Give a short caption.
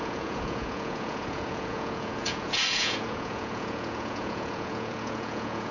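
The crane's engine running steadily.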